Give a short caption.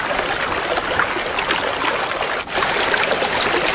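Muddy rainwater runoff flowing fast along a dirt track as a steady rushing wash, with raindrops hitting the water.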